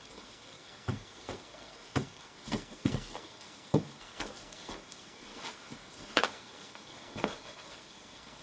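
Irregular soft knocks and taps of a helium party balloon being batted and tugged about by a small dog: a dozen or so scattered bumps, a couple of them louder.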